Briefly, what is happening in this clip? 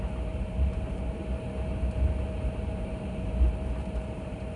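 Jet airliner taxiing after landing, heard from inside the cabin: a steady low rumble with a constant mid-pitched whine over it.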